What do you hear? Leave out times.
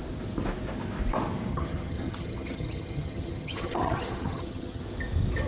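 Tennis balls struck by racquets in rallies.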